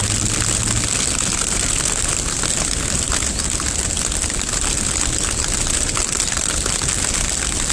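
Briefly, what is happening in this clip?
Steady rain falling, a dense, even patter of many small drops with no break.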